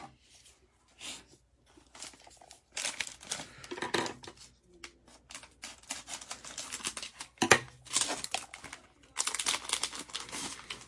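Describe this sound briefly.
Plastic wrappers of Mosaic basketball card cello packs crinkling and tearing as gloved hands handle and open them: irregular crackles.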